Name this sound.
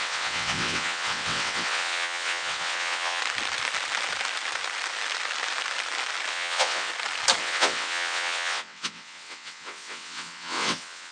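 rain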